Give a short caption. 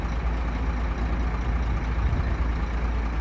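Heavy diesel construction machinery running steadily with a deep, continuous rumble.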